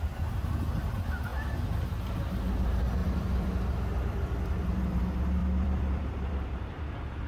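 Engines of a line of vehicles driving slowly past, a deep steady rumble that grows loudest around the middle and then eases off.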